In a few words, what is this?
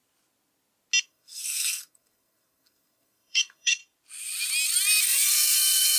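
gearmotor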